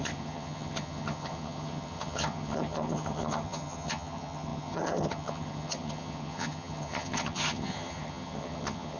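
Ironton 1800-watt portable generator's single-cylinder OHV gasoline engine running at a steady hum. Over it come a series of sharp clicks and light metallic rattles, the loudest a clunk about four and a half seconds in.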